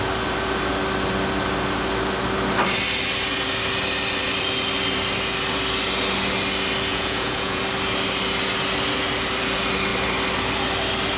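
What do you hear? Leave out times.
Guild International MEL laser coil-joining welder running.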